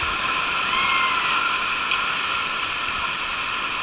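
Whitewater rapids rushing around an inflatable raft: a steady hiss of churning river water.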